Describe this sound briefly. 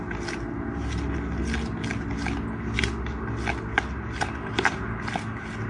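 A spoon stirring icing sugar and a little water in a plastic bowl.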